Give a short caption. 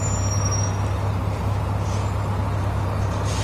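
Scania R500's V8 diesel engine running at low revs as the truck moves away.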